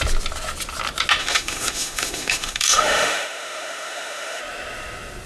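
Clicks and clatter of a small corded handheld dryer being picked up, then a sharp click as it is switched on and its motor runs with a steady whine for a couple of seconds, drying the acrylic paint on the gel plate. The whine cuts off near the end.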